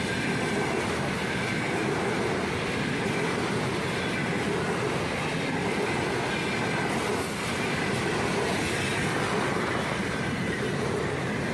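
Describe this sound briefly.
Container flatcars of a freight train rolling past close by: a steady, loud din of steel wheels on the rails with clattering wheelsets.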